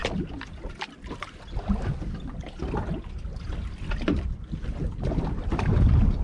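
Sounds aboard a small fishing boat at sea: an uneven low rumble of wind on the microphone, with scattered short knocks.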